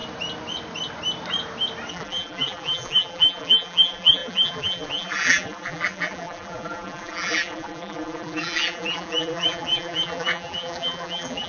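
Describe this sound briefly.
Ducklings peeping.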